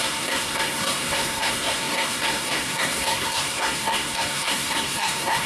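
Rapid, even ticking, about four ticks a second, over a steady hiss. From about halfway each tick carries a short, higher pitched note.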